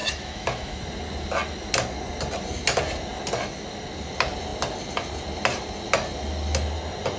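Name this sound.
frying pan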